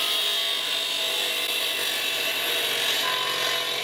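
iQ dry-cut masonry saw running steadily with its onboard dust vacuum: a continuous, even whine over a hiss.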